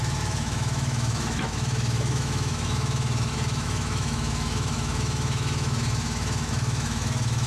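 Air compressor running steadily with a low hum, pumping air into a T-54M tank's air-start system as its pressure builds. A single short click about one and a half seconds in.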